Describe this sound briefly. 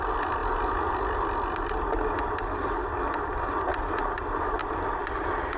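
Steady road and wind rush heard through a vehicle-mounted camera while driving along a country road, with frequent small irregular ticks throughout.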